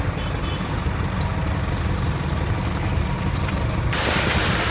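Road traffic on a snowy street: a steady low rumble of vehicles, with a louder hiss coming in abruptly near the end.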